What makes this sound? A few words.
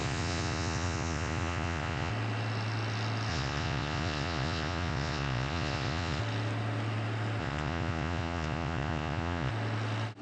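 mechanical drone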